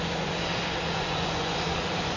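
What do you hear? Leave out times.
Boeing 737-800's CFM56-7B turbofan engines running at high power as the airliner rolls along the runway for takeoff. The jet noise is loud and steady.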